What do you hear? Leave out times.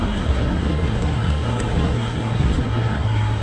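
Can-Am Commander side-by-side UTV engine running steadily as it drives along at low speed.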